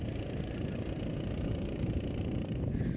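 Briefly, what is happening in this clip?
Rental kart's small single-cylinder four-stroke engine running hard, heard from on board the kart. The engine note eases off briefly a few times, as when slowing for corners.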